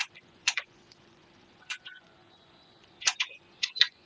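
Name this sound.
button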